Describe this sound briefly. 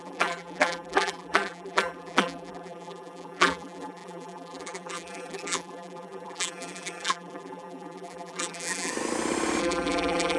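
Sharp clicks and knocks as the sewing machine's foot control housing is handled and closed.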